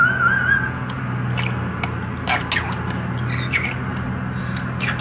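Budgerigar warbling: a wavering whistled note lasting about a second near the start, followed by scattered short chirps and clicks.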